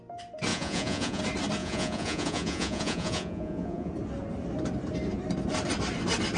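Farrier's rasp filing the edge of a steel horseshoe clamped in a vise, in fast back-and-forth scraping strokes. It starts about half a second in, eases off for a couple of seconds midway, then picks up again near the end.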